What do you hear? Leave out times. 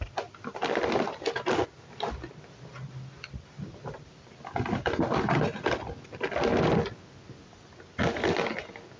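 Clear zip-lock plastic bags crinkling and rustling, with flour-coated potato fries sliding in, as the bags are filled by hand and handled. The sound comes in irregular short bursts.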